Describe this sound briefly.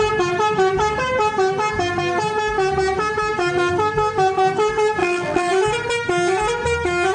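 Telolet bus horn.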